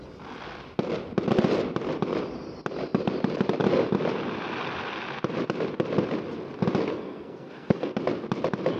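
Aerial fireworks going off: a rapid run of bangs and crackling bursts that thickens about half a second in and keeps up to the end.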